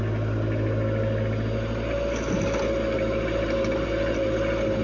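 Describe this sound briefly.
Hydraulic excavator's diesel engine running steadily as it loads soil into a tractor trolley, with a steady higher tone over the low hum.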